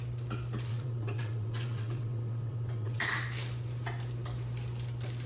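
Pancake cooking in a greased frying pan: faint, scattered crackles and ticks over a steady low hum, with one louder click about three seconds in.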